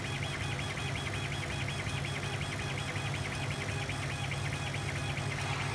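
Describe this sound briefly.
Gweike LC1390N CO2 laser cutter running while engraving plywood.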